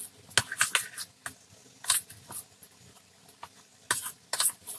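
Steel spoon stirring thick semolina batter in a plastic bowl: faint, irregular scrapes and light taps against the bowl, in two spells about four seconds apart.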